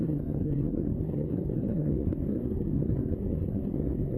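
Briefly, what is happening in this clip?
Motorcycle riding at road speed: a steady rush of wind over the camera microphone with the bike's engine running underneath.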